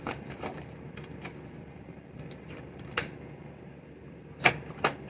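A deck of tarot cards being shuffled by hand: irregular sharp clicks and flicks as cards slap against the deck, with a cluster right at the start and the loudest snaps about four and a half seconds in.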